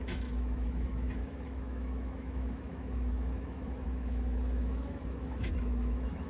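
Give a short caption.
Heavy earthmoving machine's engine running steadily, a constant low drone with a steady hum, broken by a handful of sharp knocks and clanks from the working equipment.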